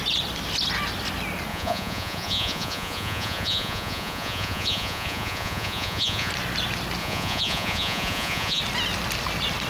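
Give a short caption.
Wild wetland birds calling: many short, high calls scattered throughout, some higher-pitched and some lower and curving, over a steady low rumble.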